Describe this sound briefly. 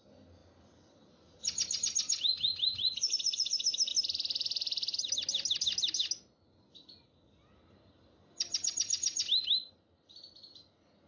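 European goldfinch (black-headed form) giving its 'chir chir' call.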